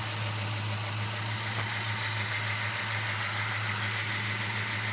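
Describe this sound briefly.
Ford 428 cubic-inch FE big-block V8, bored, with a mild cam, a Holley 750 carburettor, headers and Magnaflow exhaust, idling steadily.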